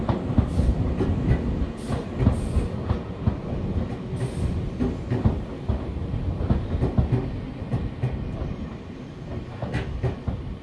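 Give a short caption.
Tobu 8000 series electric train (set 8111F) arriving at a station.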